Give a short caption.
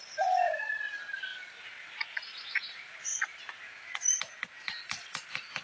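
A small hammer taps bamboo stakes into the soil in several runs of quick, sharp taps. Birds call throughout: short repeated low notes and higher chirps.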